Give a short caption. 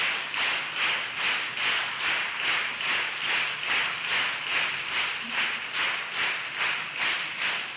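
Concert hall audience applauding.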